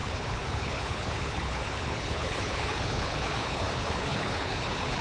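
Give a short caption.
Steady wind noise on the microphone: an even rushing hiss with a low rumble underneath.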